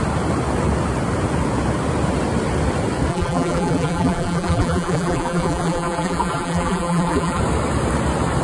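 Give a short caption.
Rushing water.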